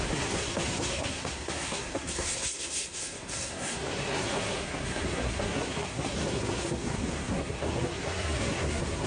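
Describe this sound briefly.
Freight train of covered hopper cars rolling past close by: a steady rush of steel wheels on rail with fast clicking over the rail joints.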